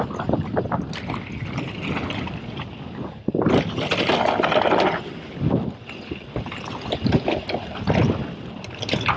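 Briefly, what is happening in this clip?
Orbea Rallon mountain bike descending a rocky gravel trail: the tyres rumble and crunch over loose stones and the bike clatters over bumps.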